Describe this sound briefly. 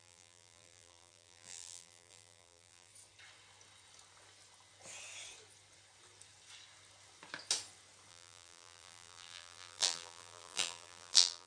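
Besan pakoras deep-frying in hot oil in a kadhai.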